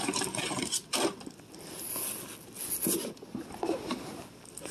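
Handling noises as a cardboard toy box and its packaging are moved about: a few soft knocks and rustles, the loudest about a second in.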